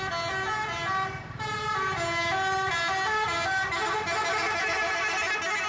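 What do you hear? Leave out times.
A bus's 'telolet' horn: a multi-tone air horn playing a quick tune of stepping notes, loud.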